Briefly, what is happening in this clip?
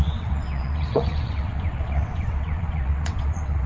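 Outdoor background.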